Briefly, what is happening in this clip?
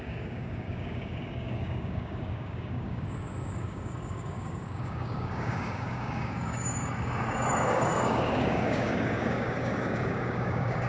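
Semi-trucks' diesel engines and tyres passing on the road, swelling and fading as each rig goes by.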